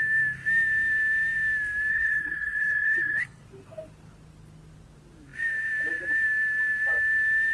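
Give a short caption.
A person whistling one high note.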